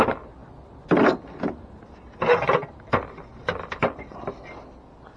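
Scrap finds knocking and clattering as they are handled and set down: about eight irregular knocks and clanks, the loudest about two and a half seconds in.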